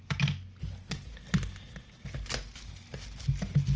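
Clear plastic shrink-wrap being torn and peeled off a cardboard trading-card box by gloved hands: irregular crackling and crinkling clicks.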